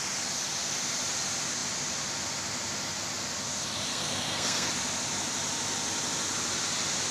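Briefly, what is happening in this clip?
Rice mill machinery running steadily: a continuous loud hiss over a low hum.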